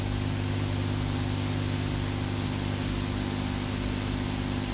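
Steady hiss with a low electrical hum underneath, the background noise of an old analogue video tape recording; no other sound stands out.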